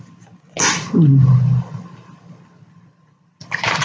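A short non-speech vocal sound about a second in: a sharp noisy onset, then a low voiced tone that falls in pitch and lasts under a second.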